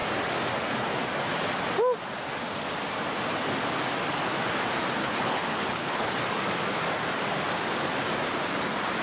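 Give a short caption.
Steady rushing of a river running over rapids.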